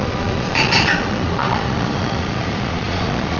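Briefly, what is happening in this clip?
Cups, glasses and dishes clinking and knocking against each other and the wire rack as they are set into a dishwasher, a string of separate sharp clinks at irregular intervals.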